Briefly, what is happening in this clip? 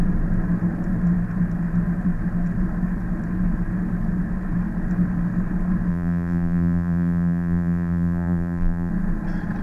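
Steady, muffled rolling rumble of an e-bike in motion, heard from a camera on the bike: wind and tyre noise with a constant low hum under it.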